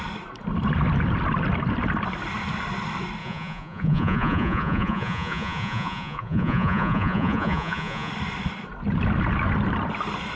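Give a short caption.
Scuba diver breathing through a regulator underwater.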